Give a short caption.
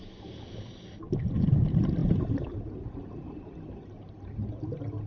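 Scuba diver breathing through a regulator underwater.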